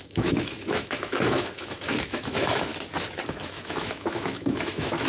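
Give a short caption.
Black plastic wrapping being torn and crumpled off a cardboard box.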